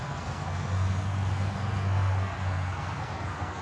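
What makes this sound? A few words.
ambient noise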